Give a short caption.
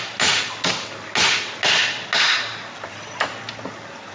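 Repeated sharp blows of a hand tool striking wood.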